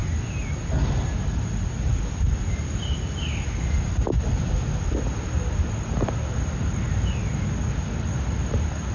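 Dusk ambience: a steady high insect drone over a low rumble, with a few short bird chirps. A single sharp knock about four seconds in is the loudest sound.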